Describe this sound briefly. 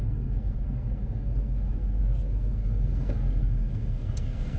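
Steady low rumble of a car driving along a city street.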